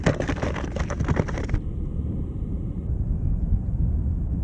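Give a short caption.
Wind rumbling on the microphone, with scattered knocks and scrapes of fishing tackle being handled.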